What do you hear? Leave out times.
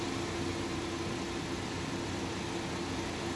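Bluedog BDG-8L copper wire granulator running steadily: a loud, constant mechanical drone with a steady hum under it.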